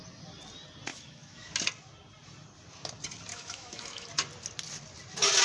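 Light knocks and scrapes of hands working potting soil around plants in plastic tubs, a few short clicks spread through. Near the end comes a louder rushing noise lasting under a second.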